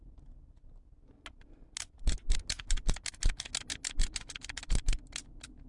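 Plastic model-kit parts clicking and snapping while a Bandai Perfect Grade Zeta Gundam is being assembled: a quick run of about two dozen sharp clicks. It starts about one and a half seconds in and stops near the end.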